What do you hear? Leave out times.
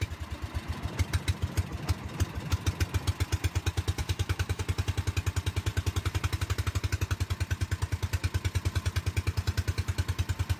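Motorized outrigger boat's small engine running steadily under way, a loud, fast, even chugging.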